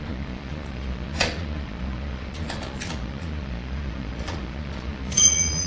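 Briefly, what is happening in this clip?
Irregular metallic clicks and ticks of a wrench or ratchet and hardware as nuts and bolts are fastened on the rear bumper brackets.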